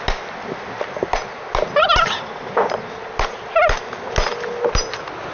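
A machete chopping at a thin sapling: about nine sharp blows, roughly one every half second to a second. A few short high-pitched cries come between the blows.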